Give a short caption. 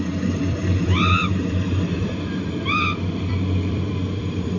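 Rice combine harvester's diesel engine running steadily at a distance, a low pulsing hum.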